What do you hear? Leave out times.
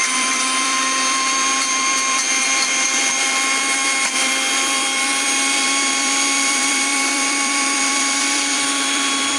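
Motor of a Sujata Powermatic Plus 900-watt juicer mixer grinder spinning its centrifugal juicer basket at speed with a steady high whine.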